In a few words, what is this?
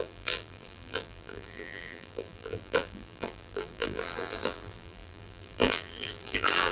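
knife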